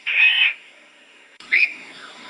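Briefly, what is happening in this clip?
Squirrel cuckoo calling.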